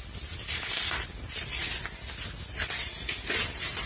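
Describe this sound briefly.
Paper wrapping and styrofoam packaging rustling and scraping against a cardboard box as a boxed stand mixer is pulled out.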